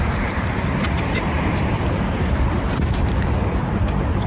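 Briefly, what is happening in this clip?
Highway traffic running steadily.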